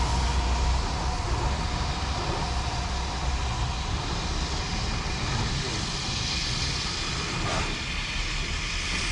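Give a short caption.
Steam locomotive running slowly toward the station.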